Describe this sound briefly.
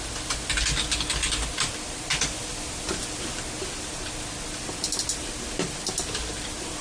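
Computer keyboard typing.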